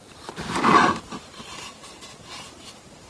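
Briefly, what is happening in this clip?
Scissors cutting through a cloth pocket, a series of separate snips at irregular intervals with pauses between.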